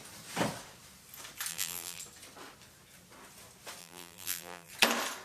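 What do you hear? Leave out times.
A person moving about a room: footsteps, rustling and scattered knocks as a backpack is handled.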